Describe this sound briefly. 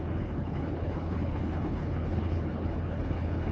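Steady cabin noise inside a Boeing 737-800 in cruise, heard from a window seat over the wing: the drone of its CFM56-7B turbofan engines and the rush of airflow, with a strong low hum underneath.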